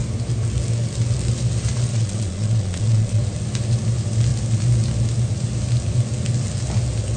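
Shrimp pieces sizzling on a hot steel teppanyaki griddle, a steady hiss with small crackles and ticks throughout. A steady low hum runs underneath.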